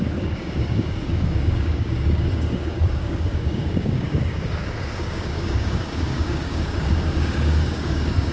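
Low, steady rumble of wind buffeting the microphone aboard a small boat on open water.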